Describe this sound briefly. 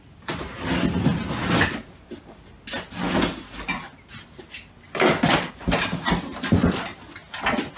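A large cardboard shipping box being handled and unpacked: cardboard scraping and rustling as it is turned and its flaps are pulled open, with a few sharp knocks.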